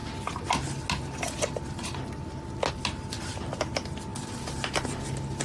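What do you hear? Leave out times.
Plastic lint rollers with pink handles clicking and knocking against each other as they are handled and picked out of a box full of them: scattered sharp clicks at irregular intervals.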